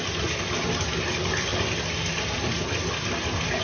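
Water poured from a plastic cup splashing steadily over a wet cat's head and into a bathtub.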